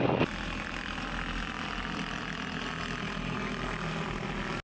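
Electric multi-rotor eVTOL aircraft (AutoFlight) flying, its propellers giving a steady whirring noise with a low rumble. There is a sharp click about half a second in, and the sound cuts off suddenly near the end.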